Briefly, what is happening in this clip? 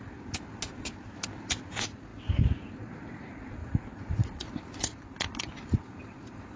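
Metal hand tools being handled: scattered sharp clicks and clacks from a copper-tube bender and a flaring tool's clamp bar and yoke.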